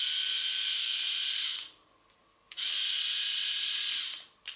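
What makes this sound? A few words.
electric shaver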